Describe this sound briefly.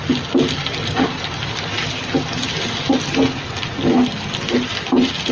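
Wooden spatula stirring and scraping chopped onions and tomatoes around a non-stick frying pan, over a steady low sizzle of frying.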